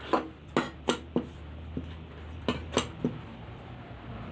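A few sharp metallic clicks and taps, irregularly spaced, as a pair of tailor's scissors is picked up and handled on a wooden tabletop, with a faint steady low hum underneath.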